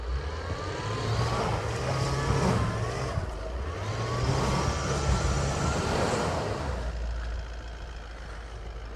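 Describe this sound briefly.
Toyota Land Cruiser 200 stuck in snow and mud, its engine revving up and down in several long surges while the wheels spin without grip, churning the snow.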